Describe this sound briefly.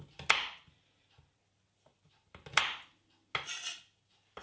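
Chef's knife chopping a bar of dark chocolate on an end-grain wooden chopping board.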